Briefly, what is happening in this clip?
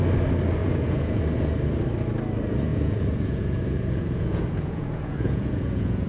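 Sport motorcycle's engine running with a low steady rumble as the bike slows in traffic. The engine note and the rush of air get gradually quieter.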